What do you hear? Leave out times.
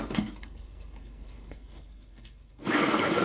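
Electric food chopper (a hand-blender motor unit on a chopper bowl) mincing peeled garlic cloves.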